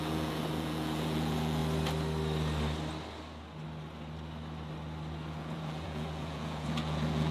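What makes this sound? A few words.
track loader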